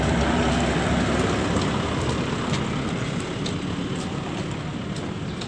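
Steady motor-vehicle noise, slowly fading away, with a few faint clicks.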